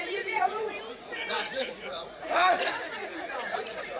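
Only speech: several people chatting among themselves, with no drums playing.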